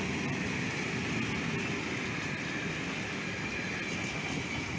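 Freight train's tank wagons and container flat wagons rolling past close by, a steady rumble of steel wheels on the rails with a faint ringing hiss above it.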